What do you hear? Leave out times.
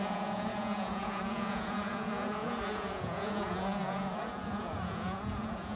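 Several 65cc two-stroke motocross bikes revving as they race round a dirt track, their engine notes rising and falling in pitch.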